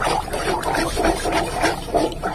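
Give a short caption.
Pot of water heating on a gas stove and nearly at the boil, bubbling with dense, irregular small pops and gurgles.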